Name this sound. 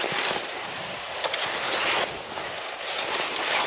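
skis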